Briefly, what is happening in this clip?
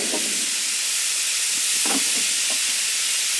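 Miniature live-steam Britannia Pacific locomotive, 70008 Black Prince.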